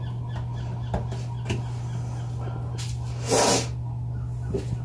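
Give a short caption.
Small clicks and scrapes of hands and a screw working at a plastic charge-controller housing, over a steady low hum.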